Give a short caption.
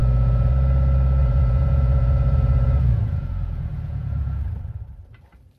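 Sterndrive boat engine idling steadily while run on the trailer with its outdrive in a water tote.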